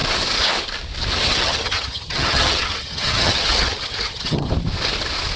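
Skis carving down a groomed run: the edges scrape the snow in a hiss that swells and fades with each turn, roughly once a second, with wind buffeting the microphone.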